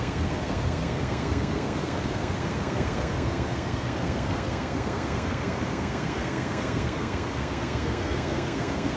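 Ocean surf breaking and washing on a beach: a steady, even rush of waves with no distinct single breaks.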